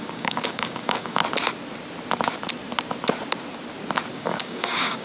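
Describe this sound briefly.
Stylus tip tapping and ticking on an iPad's glass screen during handwriting.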